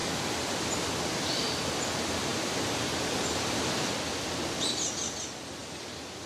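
Outdoor woodland ambience: a steady rushing hiss with scattered short, high bird chirps, and a quick flurry of chirps about four and a half seconds in.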